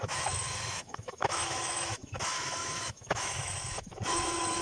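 Cordless drill running in about seven short bursts with brief pauses between them, a steady motor whine in some runs, as it drives screws to mount a 12-inch speaker in its cabinet.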